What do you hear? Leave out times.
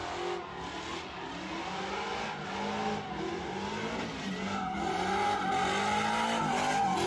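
Chevrolet pickup truck doing donuts on wet pavement.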